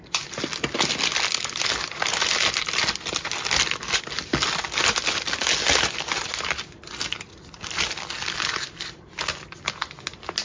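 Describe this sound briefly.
Plastic courier mailer being slit open with a small cutter and torn.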